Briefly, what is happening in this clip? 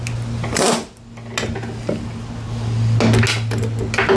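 Pneumatic impact wrench hammering in a string of short bursts on the nut of a lawn mower's drive pulley, trying to break it loose so the pulley can come off.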